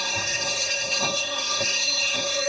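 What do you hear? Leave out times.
Steam locomotive's bell ringing steadily as the engine moves slowly along the platform, with a low rhythmic chuffing from its exhaust beneath.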